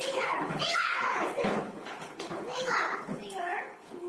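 Young children's high-pitched voices talking and calling out in a classroom, with no words made out clearly.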